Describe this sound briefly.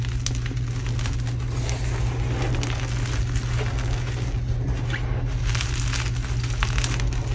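Hands squeezing and grinding through a heap of crumbled dyed gym chalk: a steady soft crunching and crackling of powder and small chunks.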